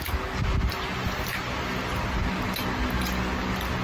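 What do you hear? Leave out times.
Close-up sounds of a person eating chicken feet with her hands: chewing.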